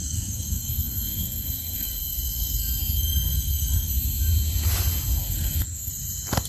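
Steady high-pitched chorus of forest insects, several unbroken tones held together, over a low rumble. About five seconds in there is a short rustle, and a sharp click follows about a second later.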